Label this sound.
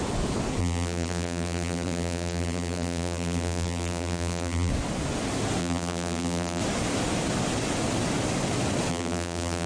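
stream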